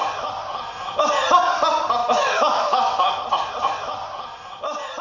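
A young man's theatrical villain laugh, a long run of 'ha ha ha' syllables that fades out near the end.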